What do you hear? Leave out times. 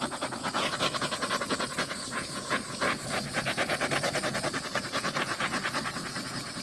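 Handheld butane torch flame hissing steadily as it is passed over wet acrylic paint to pop air bubbles.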